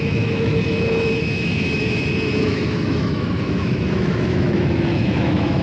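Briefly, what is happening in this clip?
Jet aircraft engines with a continuous rushing roar and a high steady whine.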